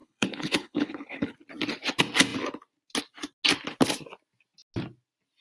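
Packaging rustling and crinkling as items are handled and pulled from a shipping box, in irregular bursts that thin out in the second half.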